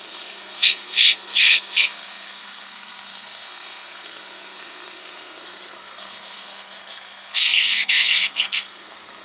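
Iwata Eclipse airbrush spraying in short hissing bursts as the trigger is worked: four quick puffs about half a second in, then a run of longer, louder sprays near the end.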